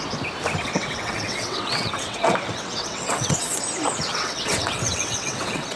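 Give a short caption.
Woodland birds singing.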